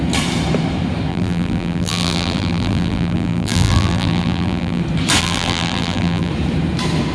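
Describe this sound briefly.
Badminton rackets striking a shuttlecock in a rally.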